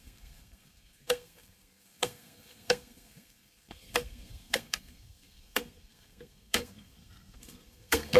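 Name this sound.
knocking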